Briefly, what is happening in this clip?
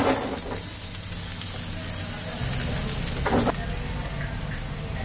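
Diced aromatics sizzling in oil in a nonstick frying pan over a gas burner, a steady hiss.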